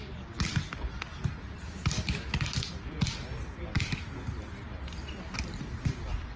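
A volleyball being struck by players' hands in a rally: a string of sharp slaps, irregularly spaced, with a quick cluster of hits one and a half to two and a half seconds in.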